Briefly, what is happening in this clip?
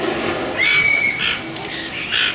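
Silver gulls calling: four short calls.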